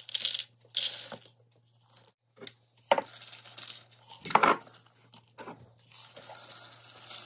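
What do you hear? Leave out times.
Dried vegetables poured from glass jars into plastic bowls, rattling in bursts, with a few sharp clinks of glass.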